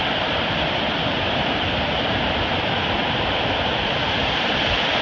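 Ocean surf breaking and washing up over a flat sandy beach: a steady, even rush of water.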